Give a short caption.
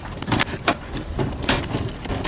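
Irregular clicks and clacks of plastic circuit breakers and metal being handled in an open breaker panel, as breakers are unclipped and snapped onto the bus bar.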